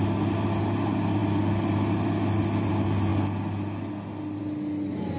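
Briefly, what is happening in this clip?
Tata Hitachi EX210LC excavator's diesel engine running steadily under load as it works.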